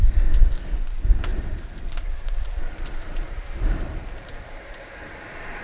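Beef rib steak searing on a barrel grill over intense heat: a steady sizzle with scattered sharp pops and crackles of spitting fat, and a low rumble in the first second or so.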